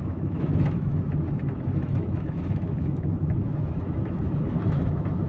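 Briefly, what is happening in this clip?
Steady low drone of road and engine noise inside a moving vehicle's cabin.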